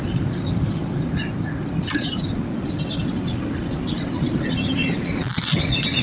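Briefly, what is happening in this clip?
Small birds chirping in the background, many short high calls scattered throughout over a faint steady hum.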